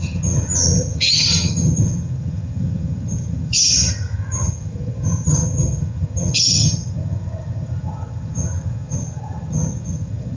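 Budgerigars chirping: many short, high chirps, with three louder harsh calls about one and a half, three and a half and six and a half seconds in.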